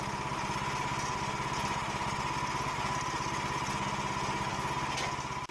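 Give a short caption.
Portable bandsaw sawmill's gas engine running steadily.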